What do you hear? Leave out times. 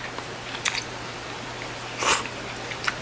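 A person eating instant ramen.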